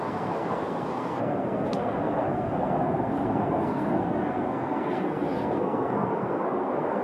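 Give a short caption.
Steady noise of distant motorway traffic, slowly growing louder.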